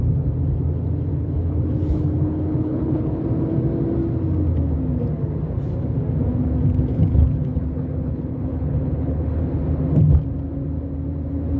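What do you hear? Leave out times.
Car engine and road rumble heard from inside a moving car.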